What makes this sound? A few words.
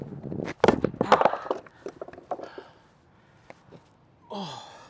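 boulder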